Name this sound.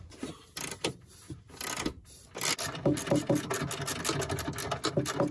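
ratchet wrench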